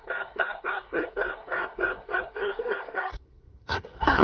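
Rhythmic laughing: about a dozen short 'ha' syllables at roughly four a second. It stops abruptly, and after a short silence a loud drawn-out cry begins near the end.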